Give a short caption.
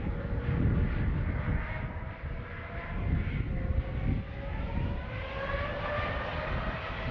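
Boeing 787's Rolls-Royce Trent 1000 turbofans spooling up to takeoff power for the takeoff roll.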